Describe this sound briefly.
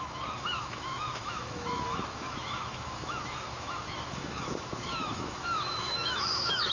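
A flock of birds calling faintly, with many short, overlapping honk-like calls running on without a break.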